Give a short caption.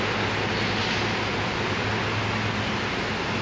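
Steady open-air background noise, an even hiss with a low hum underneath and no distinct events.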